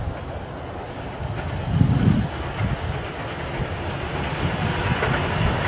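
Keihan 3000 series 'classic type' electric multiple unit running past, its wheel-on-rail noise growing louder as the train comes alongside, with a low thump about two seconds in.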